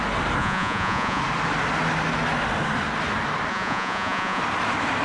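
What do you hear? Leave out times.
Jet noise from the four CFM56 turbofan engines of an Airbus A340-300 as it moves along the runway with its exhausts toward the listener.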